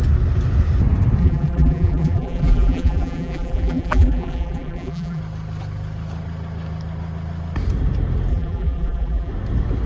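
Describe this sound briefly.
Car driving, heard from inside the cabin: a steady low rumble of road and engine noise.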